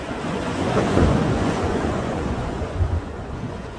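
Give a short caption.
Sea waves washing against a rocky shore, swelling and easing in slow surges, with wind buffeting the microphone in low thumps.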